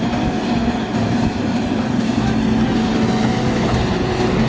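Komatsu wheel loader's diesel engine running steadily under load, a low drone over a rushing noise, as its V-shaped snow plow pushes through deep snow.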